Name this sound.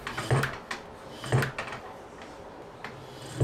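bicycle wheel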